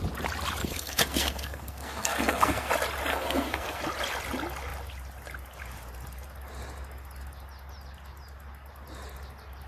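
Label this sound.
water lapping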